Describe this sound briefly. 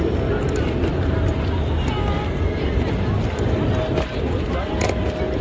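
Busy street ambience: indistinct chatter of passersby over a steady low traffic hum, with a few short clicks.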